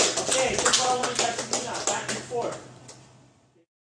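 A small group of children clapping, with scattered voices; the sound fades out before the end.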